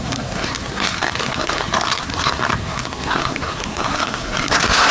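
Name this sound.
plastic tarp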